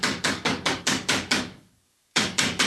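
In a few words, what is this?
hammer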